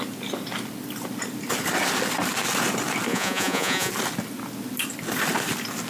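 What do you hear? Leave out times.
Close-miked chewing and mouth sounds of eating king crab meat, with small clicks and crackles of the crab leg shell being picked apart by hand; a few sharper clicks stand out.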